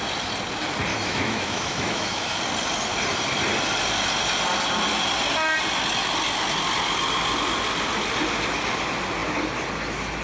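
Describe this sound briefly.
Loaded log truck's diesel engine running as it drives past on a dirt road.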